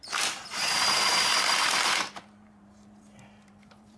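A ratchet wrench undoing an engine-cover fastener: one sharp click, then about a second and a half of fast, continuous ratcheting that stops abruptly.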